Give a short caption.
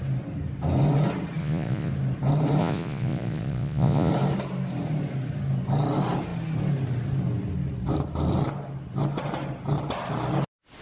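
Lada Priora four-cylinder engines through loud tuned exhausts.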